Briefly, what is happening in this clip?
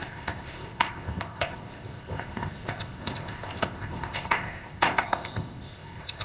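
Irregular clicks and knocks of hands handling the metal fittings and mirror mount in a laser cutter's glass-tube bay.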